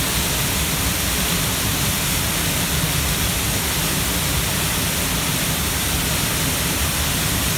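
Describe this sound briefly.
A large waterfall pouring heavily over a rock ledge into a pool: a loud, steady, deep rush of falling water.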